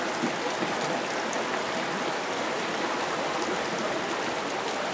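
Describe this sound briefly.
Water dripping and trickling down a mossy rock face, many drops falling together in a steady, even patter like rain.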